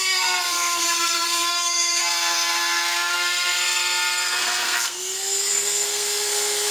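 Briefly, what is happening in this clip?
Dremel rotary tool with a cut-off wheel cutting into plastic model bridge parts.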